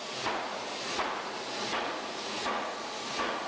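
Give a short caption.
C41-2000kg pneumatic forging hammer's ram striking a red-hot steel flange ring on the anvil die in a steady run of heavy blows.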